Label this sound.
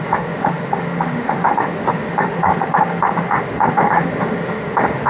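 computer mouse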